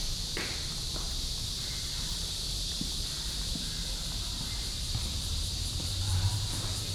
Walking in the tennis court, Cicadas, sound of birds, Traffic sound